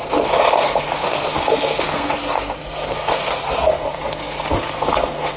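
African elephants scuffing and kicking in dry dust, with scattered knocks and scrapes. Over them an insect chirps steadily about twice a second, then falls silent about two-thirds of the way through.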